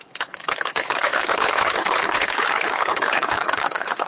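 A group of people clapping: a few scattered claps at first, swelling within about a second into thick, steady applause.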